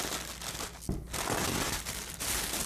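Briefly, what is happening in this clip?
A cardboard parcel being opened by hand: packing tape ripped off, cardboard flaps handled.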